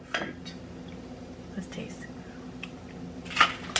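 A few light clinks and knocks of glassware and utensils being handled while a drink is mixed, the sharpest near the end, over a low steady hum.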